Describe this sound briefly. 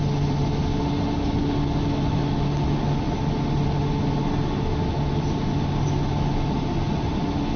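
E4 series Shinkansen standing at the platform, its onboard equipment giving a steady hum with several low, even tones.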